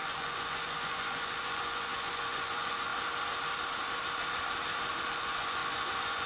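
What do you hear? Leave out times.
A Lego Power Functions electric motor running steadily, turning a Technic gear turntable: a continuous whine with gear noise.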